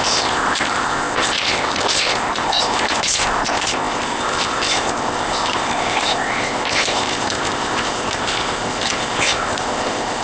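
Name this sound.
clicking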